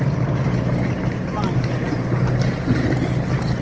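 Motorboat engine running at a steady cruise, a constant low hum under the wash of water and wind.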